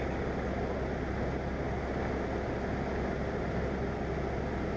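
Cessna 172's piston engine and propeller running steadily in flight, a constant drone heard from inside the cockpit.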